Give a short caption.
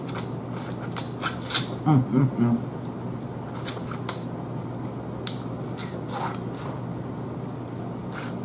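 Close-up eating sounds of a person sucking meat off turkey neck bones: scattered wet lip smacks, sucks and mouth clicks.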